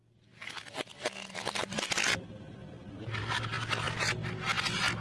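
Plastic toys cracking and crunching under a car tyre: two bouts of rapid crackling snaps, the first about half a second in and the second from about three seconds in.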